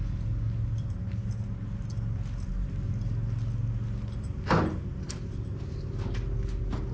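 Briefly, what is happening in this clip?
Scattered metallic clicks and knocks of hand work with tools and fittings over a steady low hum.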